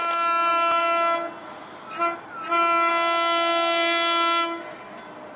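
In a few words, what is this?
train horn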